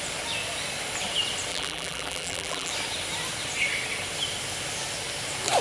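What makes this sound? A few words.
birds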